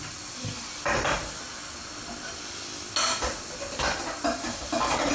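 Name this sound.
clinking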